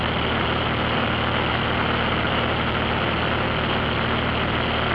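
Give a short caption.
Light propeller airplane's piston engine and propeller droning steadily in flight, heard from inside the cabin along with the rush of airflow.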